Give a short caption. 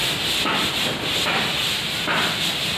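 Chalk being wiped off a blackboard: a series of short, irregular rubbing strokes as the board is erased.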